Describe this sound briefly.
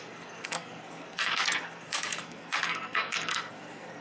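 Dry toasted corn cereal squares clattering.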